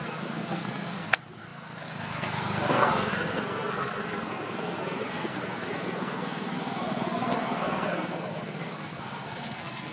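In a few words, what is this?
road traffic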